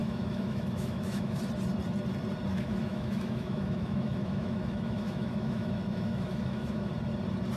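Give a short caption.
A steady machine hum, like a fan or motor, with faint light ticks and rustles from hands working damp sphagnum moss.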